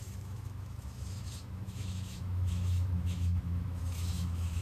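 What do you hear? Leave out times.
Stainless steel Blackland Blackbird double-edge safety razor scraping through lathered stubble on the neck in a series of short, faint strokes.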